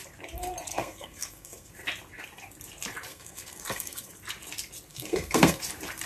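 Puppies and an adult dog licking and lapping food from a shared plate: a run of faint wet licks and smacks that grow louder in the last few seconds.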